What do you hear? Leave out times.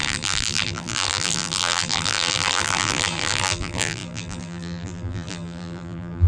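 Foil wrapper of a Topps Chrome trading-card pack being torn open and crinkled.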